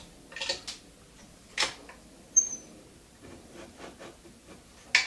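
Scattered light knocks, clicks and scrapes from handling a wooden drill press table and fence, with two sharper knocks, one about one and a half seconds in and one near the end, and a brief high squeak between them.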